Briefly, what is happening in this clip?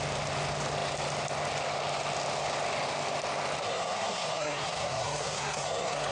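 A motor vehicle engine running steadily with a constant hum, over a rushing noise and a few faint crackles.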